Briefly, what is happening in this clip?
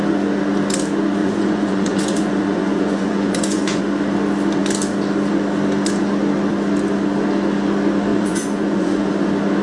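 Light clicks and taps of a metal palette knife against a foil cake board and turntable while icing is smoothed.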